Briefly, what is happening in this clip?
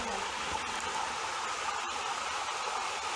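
Spring water running: a steady, even hiss, with a few faint clicks.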